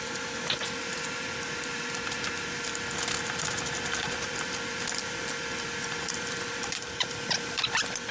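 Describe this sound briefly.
A small hand ratchet and loose metal hardware handled on an aluminium plate while a voltage regulator/rectifier is bolted on. There are scattered clicks and metallic clinks.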